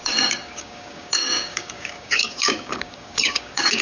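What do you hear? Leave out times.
Metal fork clinking and tapping against a china plate several times, each tap ringing briefly.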